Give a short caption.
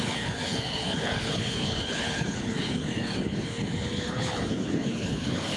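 Radio-controlled scale model helicopters running on the ground. Their motor and rotor whine has several pitches that glide up and down.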